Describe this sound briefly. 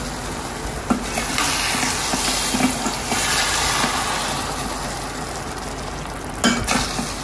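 Paneer gravy cooking in a stainless steel pan with a steady hiss, stirred with a metal ladle. A few sharp clinks of the ladle against the pan.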